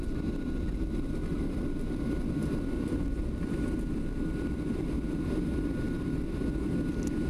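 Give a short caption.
Cabin noise inside a Boeing 737-800 taxiing: a steady low rumble from its CFM56-7B engines at taxi power.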